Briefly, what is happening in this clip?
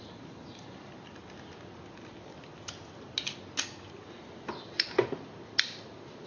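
Metal hand tools clinking.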